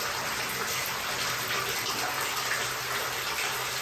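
Water pouring steadily from a bathtub tap into a clawfoot tub as it fills.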